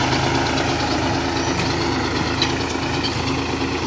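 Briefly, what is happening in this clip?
Farmtrac Champion 41 tractor's diesel engine running under load while pulling a heavy-duty cultivator, its pitch wavering.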